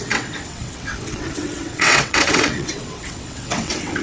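A cat crunching dry kibble at its bowl: faint, scattered crunches, loudest in a short cluster about two seconds in.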